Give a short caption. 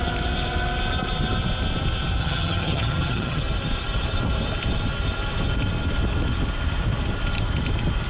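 Wind rushing over a bike-mounted GoPro's microphone while riding.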